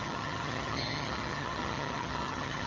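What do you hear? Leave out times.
Steady, even background noise with a few faint steady tones, with no distinct events.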